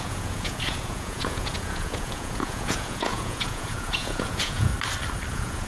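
Tennis ball struck by rackets and bouncing on a hard court in a rally, starting with a sharp crack of the serve, then a string of separate hits and bounces, with the players' footsteps on the court.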